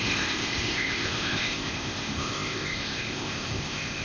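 CNC router machining a melamine-faced chipboard panel, its spindle and dust extraction running as a steady, loud rushing noise with a faint high whine.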